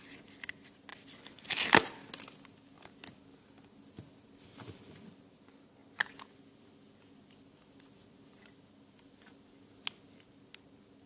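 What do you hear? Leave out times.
Hard plastic phone cases, a belt-clip holster and their plastic bags being handled: scattered clicks and snaps with short bits of plastic crinkling.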